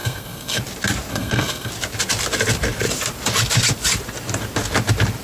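Plastic dashboard trim on an Audi Q5 being pried loose by hand with a plastic trim tool: a sharp click about half a second in, then scattered light clicks and rustling as the retaining clips let go.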